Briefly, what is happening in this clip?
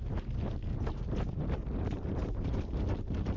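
Blood-tracking dog baying at a wounded buck.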